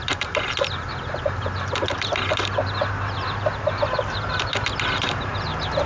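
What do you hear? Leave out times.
A brood of young chicks peeping constantly with high, falling cheeps.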